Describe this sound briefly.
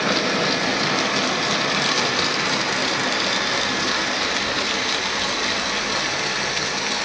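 Graham Farish N gauge Class 20 model locomotive running on the track while hauling tank wagons.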